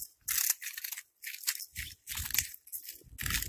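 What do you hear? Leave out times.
Cats chewing crunchy food pellets: irregular crisp crunches as several eat at once.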